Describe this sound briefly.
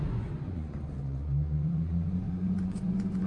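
Clicks and rustles of handling in a car cabin.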